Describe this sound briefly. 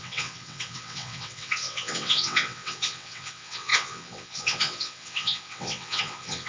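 Pakoda fritters deep-frying in hot oil in a kadai, sizzling with many small pops and crackles as a metal slotted ladle stirs and turns them.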